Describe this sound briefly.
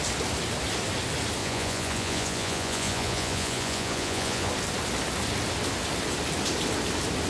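Heavy rain falling steadily on a street and pavement, an even hiss.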